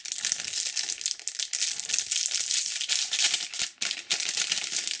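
Foil trading-card booster pack crinkling and crackling as it is handled and torn open by hand, with a brief pause about four seconds in.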